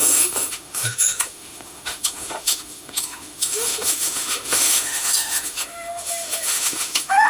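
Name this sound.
rooster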